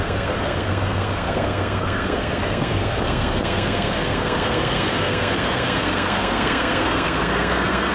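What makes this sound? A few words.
train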